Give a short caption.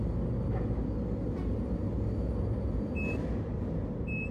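Steady hum of a working tower crane heard from high on the crane, with a steady tone, over road traffic below.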